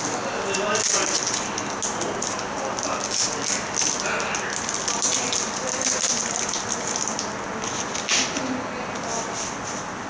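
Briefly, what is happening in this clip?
Soft crinkling and rustling of a trading-card structure deck's plastic shrink-wrap and cardboard box as it is opened, with scattered small clicks and a few sharper ticks.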